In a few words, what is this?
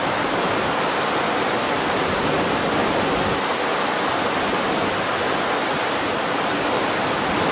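waterfall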